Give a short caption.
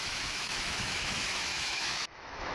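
Heavy sea waves breaking against a concrete seawall and splashing over it, with wind buffeting the microphone in gusty low rumbles. These are the high waves, about 1 to 2 m, of a tidal surge that is flooding the shore.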